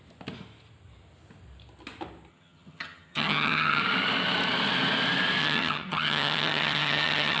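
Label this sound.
blender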